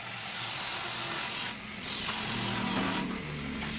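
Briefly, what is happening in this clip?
Metal lathe running with a boring bar cutting inside the bore of a cast idler wheel, re-boring its bearing seat: a steady motor and gear hum with a few clicks.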